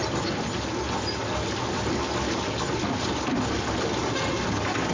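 Steady rain falling, with a couple of short knocks about three and a half and five seconds in.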